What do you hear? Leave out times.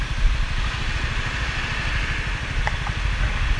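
Kuba Superlight 200 motorcycle running at low speed, a steady low rumble with hiss and a few faint clicks, heard through a helmet-mounted camera's microphone.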